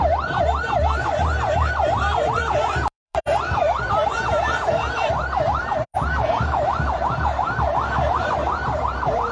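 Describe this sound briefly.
Convoy vehicle sirens in a fast yelp.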